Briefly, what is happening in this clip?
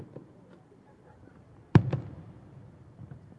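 Aerial firework shells bursting about a kilometre away.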